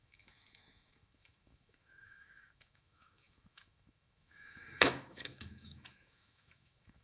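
Light metallic clicks and handling of a hand wire crimper/stripper working on small electrical wires and crimp terminals, with one sharp snap of the tool about five seconds in as a wire is stripped.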